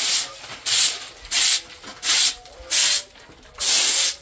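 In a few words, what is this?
broom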